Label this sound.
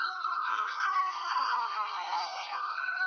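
siren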